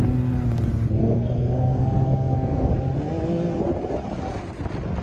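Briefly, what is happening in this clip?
Turbocharged Can-Am Maverick X3 side-by-side engine revving up and down as it drives through sand, its pitch rising and falling with the throttle.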